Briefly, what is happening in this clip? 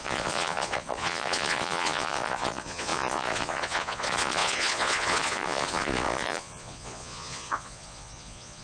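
Plastic meat packaging crinkling and crackling as it is peeled off large cuts of raw beef by gloved hands.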